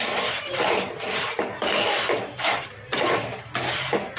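Wooden spatula stirring and scraping lumps of jaggery with a little water in a nonstick frying pan, in uneven strokes about twice a second, as the jaggery is worked to melt into syrup.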